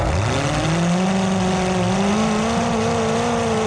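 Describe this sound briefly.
Demolition derby car's engine heard up close through open exhaust stacks, running loud and rough and revving up and down as the car drives around.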